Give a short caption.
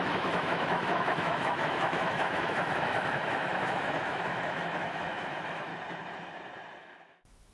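Steam locomotive working a passenger train past, its exhaust mixed with the rumble and clatter of the coaches on the rails.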